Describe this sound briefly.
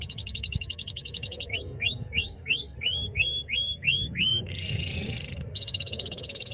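Domestic canary singing: long runs of fast repeated notes alternate with buzzy rolls and rapid trills.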